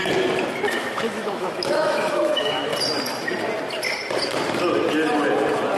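Handball drill in a sports hall: the ball slapping into hands and bouncing on the floor, with short high sneaker squeaks and running footsteps, all echoing in the hall.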